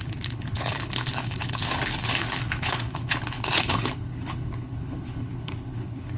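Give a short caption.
Crinkling and rustling of Pokémon trading card packs and cards being handled.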